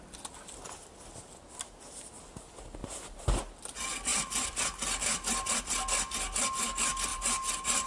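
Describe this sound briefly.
Hand saw cutting through dead branches in several bouts of fast, even back-and-forth strokes, with a few sharp knocks between bouts.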